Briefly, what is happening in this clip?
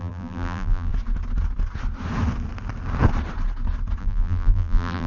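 Fingertips and nails scratching and rubbing a foam microphone windscreen right on the mic.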